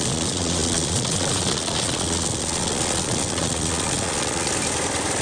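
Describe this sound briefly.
Minibike's small engine running steadily while riding, under a constant rush of wind noise on the microphone.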